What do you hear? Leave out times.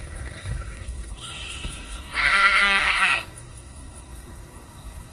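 A sheep bleating.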